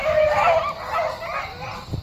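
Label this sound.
dog pack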